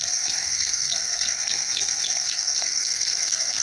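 Knife scraping scales off a curimba, in quick, sharp strokes about three or four a second, over a steady high-pitched insect buzz.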